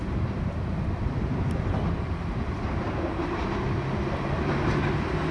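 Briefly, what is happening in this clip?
City tram running along street track, its rolling and motor noise growing steadily louder as it approaches.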